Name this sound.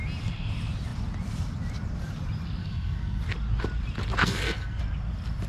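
outdoor ambience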